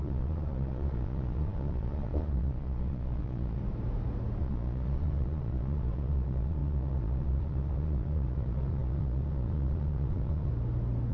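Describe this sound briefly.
Steady low drone of a semi truck driving at highway speed, heard from inside the cab: diesel engine and tyre noise on a wet road.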